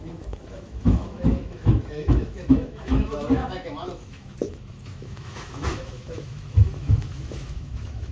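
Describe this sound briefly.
Indistinct voice-like sounds.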